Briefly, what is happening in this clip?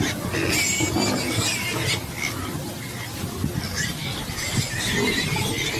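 A warthog squealing in distress, repeated high, wavering cries, while a leopard holds it by the head and neck, with short scuffling thuds underneath.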